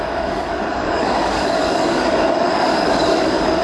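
A streetcar rolling along its street rails and passing close by, a steady rumble with a faint high whine on top, growing louder over the first second.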